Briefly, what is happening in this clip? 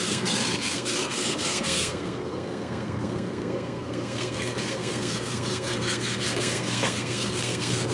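Cloth rag rubbing stain onto a bare mahogany guitar body in quick, repeated wiping strokes, with two short lulls.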